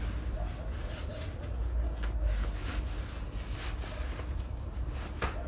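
Steady low rumble with a few faint clicks, and one sharper click near the end.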